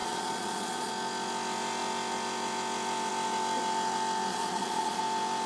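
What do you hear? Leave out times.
Electric motor of a stainless-steel machine running steadily with a high whine.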